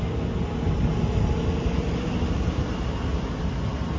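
Steady low rumble of a VR Sr3 electric locomotive approaching in the distance, with a faint steady hum and wind on the microphone.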